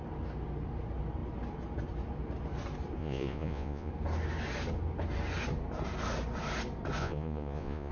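Handling noise: a Birkenstock Boston EVA foam clog is rubbed and shuffled against its cardboard shoe box, giving several short rustles and a light knock a few seconds in, over a steady low hum.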